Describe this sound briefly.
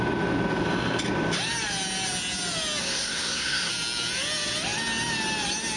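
A cutoff wheel whines steadily.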